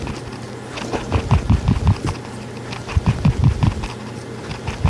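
A lidded 16-ounce jar of hot water, clear glue and glitter shaken hard in two bouts of quick strokes, about five a second, with dull thuds from the liquid inside. The first bout comes about one and a half seconds in and the second past three seconds. The shaking breaks up the last clumps of glitter.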